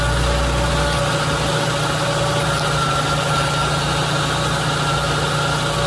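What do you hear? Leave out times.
Railway level crossing warning signal sounding as steady tones over the low hum of an idling engine, with a few faint knocks.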